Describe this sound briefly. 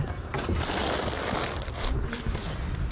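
Plush toys with paper tags being gathered and carried close to a body-worn microphone: rustling and rubbing.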